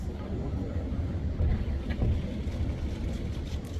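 Steady low rumble of a city street with vehicles idling, broken by two dull thumps a little over half a second apart near the middle.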